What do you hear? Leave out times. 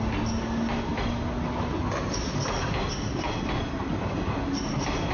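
Orange JR West 103 series electric train running along the platform, its wheels clacking again and again over rail joints with short high squeals.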